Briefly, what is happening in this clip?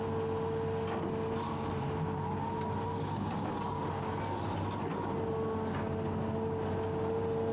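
Hitachi amphibious excavator's diesel engine and hydraulics running steadily under digging load, heard from the cab, with a steady whine that drops out and comes back several times as the arm works.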